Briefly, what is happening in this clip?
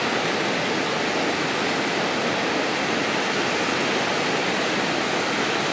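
Surf washing onto a sandy beach: a steady, even rush of breaking waves with no clear pauses between them.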